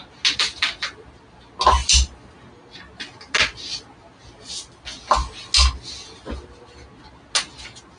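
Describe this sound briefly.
Heat tape being torn off and pressed down by hand.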